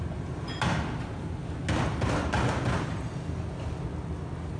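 Kitchen clatter: one sharp knock about a second in, then a quick run of knocks and clatter around two to three seconds in, over a steady low hum.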